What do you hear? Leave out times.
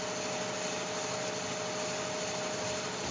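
Air-powered tire doubling machine running with a steady mechanical noise and hum.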